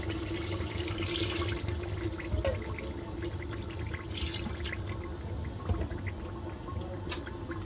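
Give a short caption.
Blended chilli being ladled from a steel bowl into an aluminium cooking pot: quiet pouring and dripping of liquid.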